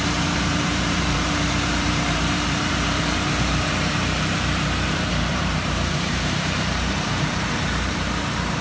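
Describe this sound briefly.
Steady mechanical din of a busy race-car garage area, with voices in the background.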